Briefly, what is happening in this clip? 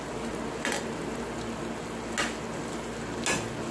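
Egg-and-potato batter sizzling gently in a frying pan on low heat.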